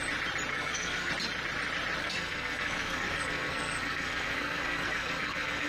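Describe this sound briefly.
Portable band sawmill running steadily, a constant machine drone with a high whine from the blade.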